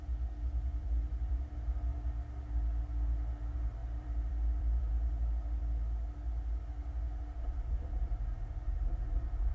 Utena, Lithuania, abandoned hangar ventilation
some abandones hangar. contact mics on metallic ventilation window